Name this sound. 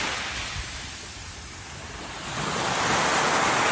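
ocean waves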